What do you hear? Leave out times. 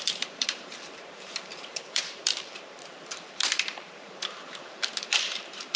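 Dry sticks and branches being snapped and handled for firewood: irregular sharp cracks and clicks.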